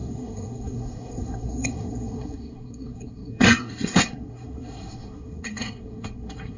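Metal lid of a small charcoal kettle grill set down on the bowl with two clanks about three seconds in, over a faint steady background noise. A few light clicks follow as the vent on the lid is turned.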